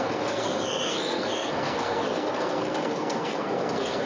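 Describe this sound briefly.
A winch motor runs steadily, pulling a rusted 1952 Chevy 3100 pickup onto a steel car-hauler trailer. Metal clicks and rattles come from the truck rolling and dragging up the steel deck.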